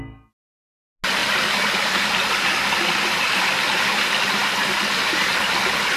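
Steady rushing of flowing water, a stream, starting suddenly about a second in after a short silence.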